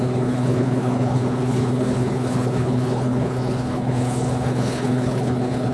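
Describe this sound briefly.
Steady electric hum of a trolleybus heard inside the cabin while it stands almost still: a low, even drone made of several fixed tones, with faint scattered ticks and clicks.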